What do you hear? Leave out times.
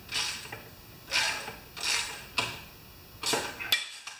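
Metal knocking and clinking as the blade adapter is worked off an upturned mower's crankshaft.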